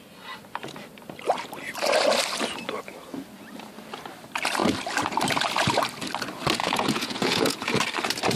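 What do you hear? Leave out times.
Splashing and knocking as a hooked zander is brought out of the water and lands in an inflatable boat, in two loud, irregular stretches.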